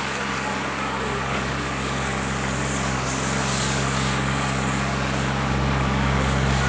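An engine running steadily with a low hum, slowly getting louder.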